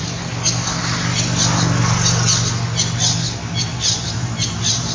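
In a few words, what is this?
macaque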